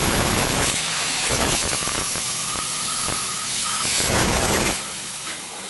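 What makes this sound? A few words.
air spray gun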